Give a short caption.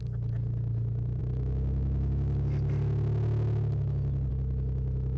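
Engine and gravel-road noise of an off-road vehicle driving down a dirt trail, heard from inside the cabin.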